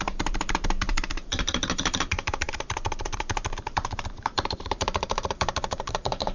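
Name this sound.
computer keyboard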